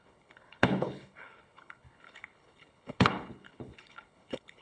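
A bottle flipped and landing on a cloth-covered table, two sharp thuds about two and a half seconds apart.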